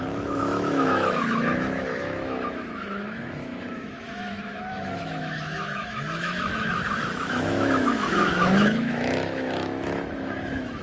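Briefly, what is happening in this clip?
A car doing donuts on pavement: the engine revs up and down while the tires spin and squeal.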